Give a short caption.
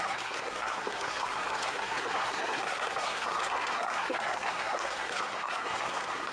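Steady rush of flowing water, from white water pouring and churning over rocks, with many small splashes throughout.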